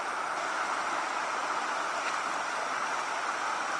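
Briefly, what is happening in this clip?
Creek water running steadily over a small low weir, a constant rushing with no breaks.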